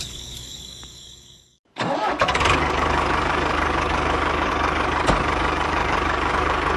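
Insect chirping fades out. After a brief silence about two seconds in, a steady engine-like running sound starts abruptly as the miniature model tractor drives off pulling its trailer. One sharp knock comes about three seconds later.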